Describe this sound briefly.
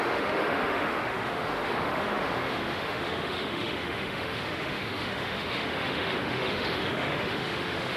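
A vast flock of red-billed quelea.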